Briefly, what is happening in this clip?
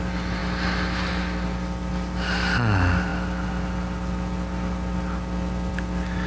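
Steady low electrical mains hum from a sound system during a pause.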